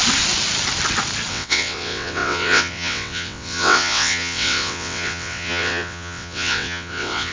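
Water poured into hot fish curry in a karahi hisses and sizzles, then stops abruptly about one and a half seconds in. After that a metal spatula scrapes and clinks against the wok as the curry is stirred over a softer simmering sizzle, with the loudest clink about three and a half seconds in.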